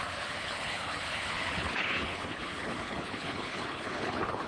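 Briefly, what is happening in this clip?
Loaded Scania P440 6x6 dump truck driving past, its six-cylinder diesel engine running steadily under the rolling noise of its tyres.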